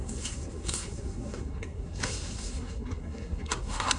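Close-up chewing of fried fast food, with small crunches and mouth clicks over a steady low rumble. Near the end comes a brief rustle of fingers in a paper fries carton.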